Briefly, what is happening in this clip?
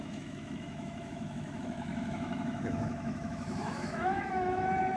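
Mobile band sawmill running: its engine and mill machinery make a steady mechanical noise.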